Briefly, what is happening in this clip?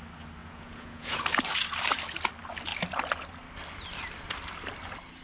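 A dog running through shallow creek water.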